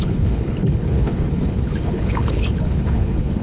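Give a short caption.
Gill net being hauled by hand out of the river over a wooden boat's side: faint splashes and drips of water off the net over a steady low rumble.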